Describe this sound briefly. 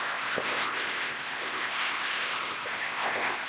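Steady rush of wind buffeting the microphone and water rushing past the hull of a fishing boat under way, swelling and easing in slow gusts.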